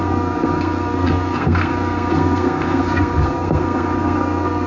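Steady electrical mains hum on the recording, with a few faint clicks and soft rustles as sheets of paper are moved.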